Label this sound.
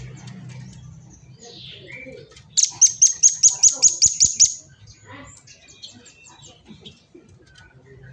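nuthatch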